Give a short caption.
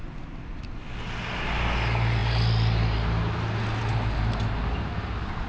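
Street traffic: cars passing by in a steady wash of road noise.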